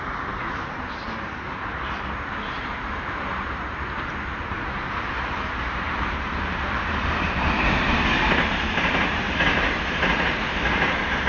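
Electric suburban train running on the rails: a steady rumble with wheel clatter. It gets louder, with more high-pitched rail noise, from about seven and a half seconds in. The sound drops out for a moment right at the start.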